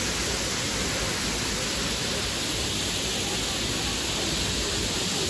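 Waterfall pouring onto rocks and into a pool: a steady, even rush of falling water.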